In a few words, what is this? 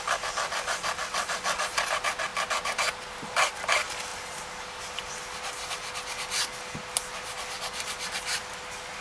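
nail file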